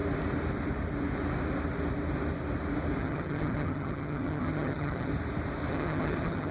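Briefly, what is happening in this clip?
Large ferry under way: a steady engine rumble with a low hum running through it, mixed with the rushing of its churning wake.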